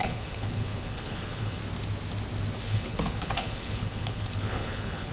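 Irregular, spaced-out computer keyboard keystrokes and mouse clicks, with a steady low hum underneath.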